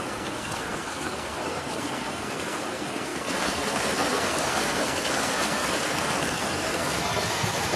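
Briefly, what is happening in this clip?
Shallow mountain stream flowing and trickling between icy, snow-covered rocks, a steady rush of water.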